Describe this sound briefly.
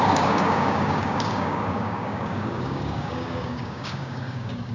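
Cars passing along the street.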